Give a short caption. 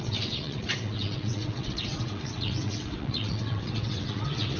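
Birds chirping in short, scattered high notes.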